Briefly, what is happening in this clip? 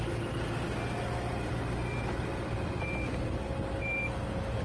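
2018 Nissan Armada SL power liftgate opening.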